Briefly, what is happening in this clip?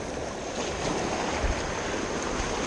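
Small waves washing in shallow seawater, with wind buffeting the microphone.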